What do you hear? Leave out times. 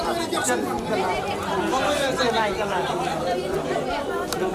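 Several people talking over one another at close range: busy overlapping chatter from a crowded group.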